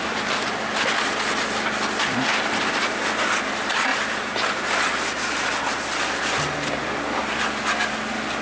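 Paper towel rubbing and scrubbing on the turbo kit's metal pipes, heard as short irregular scratchy rustles while they are wiped clean of handprints and grease, over a steady low hum.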